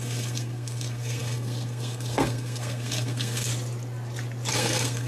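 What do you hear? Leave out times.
Knife and fingers working cooked pork spare ribs on a ceramic plate: soft tearing and rustling of the meat.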